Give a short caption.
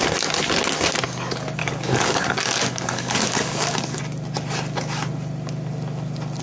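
Brown paper wrapping of a parcel crinkling and rustling in bursts as it is handled and unfolded.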